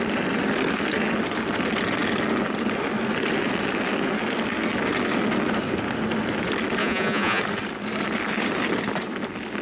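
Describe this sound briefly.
Mountain bike ridden along dry dirt singletrack: knobbly tyres rolling over the dirt in a steady crackling rush, with frequent sharp clicks and rattles from the bike over the rough ground.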